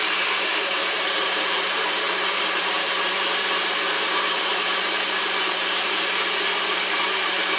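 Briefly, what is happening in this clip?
Countertop blender motor running steadily, blending carrots and ginger with water.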